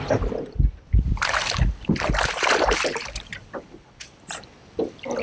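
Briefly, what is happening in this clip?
Water splashing and sloshing in several bursts as a hooked largemouth bass thrashes at the surface beside the boat while it is being landed.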